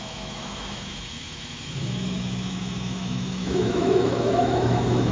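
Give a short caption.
MultiCam 5000 Series CNC router running a warm-up cycle: the 16 hp Colombo spindle and 10 hp vacuum pump run steadily with a hiss, while the gantry's drive motors whine, the pitch shifting and dipping as moves start and stop.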